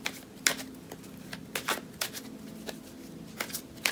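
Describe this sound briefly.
Tarot cards being shuffled and handled on a table: irregular light clicks and slaps of card on card and on the tabletop, over a faint steady hum.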